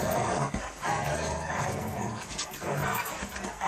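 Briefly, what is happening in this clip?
Dogs play-fighting.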